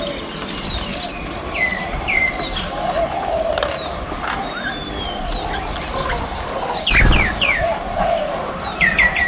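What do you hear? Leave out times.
Several birds calling at once, a mix of chirps and whistles.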